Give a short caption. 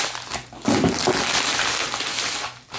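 Plastic poly mailer bag crinkling and rustling as hands squeeze, pull and tear it open.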